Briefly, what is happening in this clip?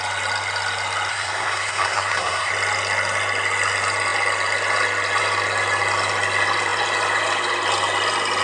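Fiat 1300DT Super tractor's six-cylinder OM diesel engine working under load while ploughing with a reversible two-furrow plough, a steady drone that grows louder as the tractor draws nearer.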